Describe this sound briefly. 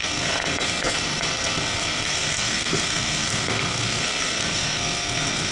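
Steady electrical mains hum, made of many even tones at a constant level, with a few faint short clicks over it.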